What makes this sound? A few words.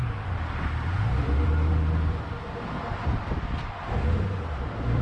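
car engine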